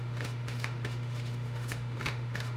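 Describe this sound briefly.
A deck of angel oracle cards being shuffled by hand: an irregular run of quick, sharp card snaps and clicks over a low, steady hum.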